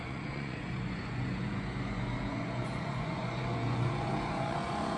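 A steady low mechanical hum, like a motor or engine running.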